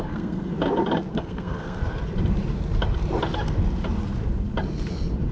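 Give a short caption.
Dirt bike riding down a rough trail, its engine running under wind buffeting on the microphone. Scattered knocks and rattles from the bike going over rocks are heard throughout.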